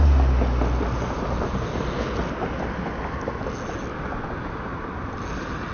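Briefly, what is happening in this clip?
Road traffic: a steady hiss of tyres, with cars swelling past a couple of times.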